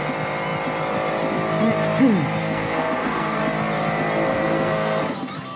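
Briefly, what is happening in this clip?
Air compressor running with a steady hum.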